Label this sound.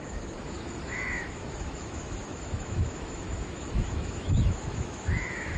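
crow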